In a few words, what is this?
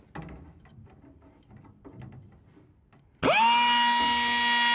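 air cut-off tool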